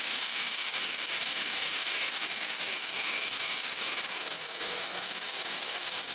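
Steady hiss of steam from a 2 ft gauge narrow-gauge steam locomotive, with no exhaust beats; the hiss gets louder about five seconds in.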